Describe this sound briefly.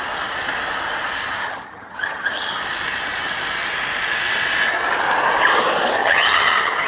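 Electric motor of a radio-controlled truck whining up and down in pitch as it is throttled around, with a hiss of tyres on wet asphalt.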